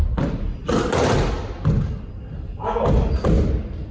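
Squash ball knocks and thuds echoing around a glass-backed squash court: several sharp hits, the loudest just over a second in.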